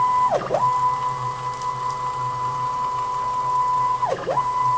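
Stepper motor driving a DIY CNC machine's Z-axis ball screw: a steady high whine that twice drops sharply in pitch and climbs back, about half a second in and again about four seconds in, as the axis slows to a stop, changes direction and speeds up again.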